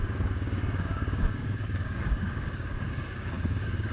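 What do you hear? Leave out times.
Suzuki KingQuad 750 ATV's single-cylinder engine running under way, its pitch rising and falling with the throttle, with scattered knocks and rattles from the machine over the rough trail.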